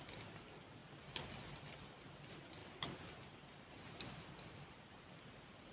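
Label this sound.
knitting needles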